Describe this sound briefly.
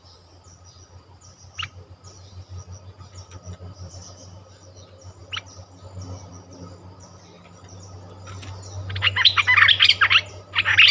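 Bulbuls calling in short bursts of quick chirpy notes.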